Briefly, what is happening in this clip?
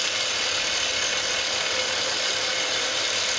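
Hydraulic top-hammer rock drill of a SOOSAN STD11 crawler rig hammering steadily into rock while drilling a blast hole: a dense, even mechanical clatter with no breaks.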